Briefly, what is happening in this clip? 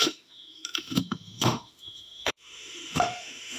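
Irregular sharp clicks and knocks from a steel mixer-grinder jar and its clear plastic lid being handled and fitted.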